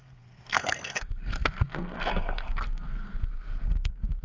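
Water splashing and sloshing hard against a helmet-mounted camera sitting at the water's surface, starting suddenly about a second in after a faint steady hum, with heavy low rumble on the microphone.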